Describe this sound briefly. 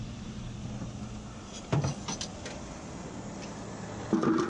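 A vehicle's engine running, with repeated knocks and clatters of metal and doors throughout.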